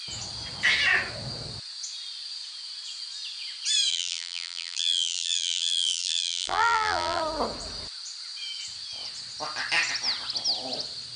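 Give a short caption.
Grassland ambience: a steady high insect drone with birds calling on and off, several times in quick runs of falling notes.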